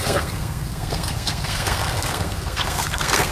鎮海村, Baisha Township - On the bank
On the bank, Waves and tides, Aircraft flying through
Zoom H6 + Rode NT4
Penghu County, Baisha Township, 22 October 2014, ~10:00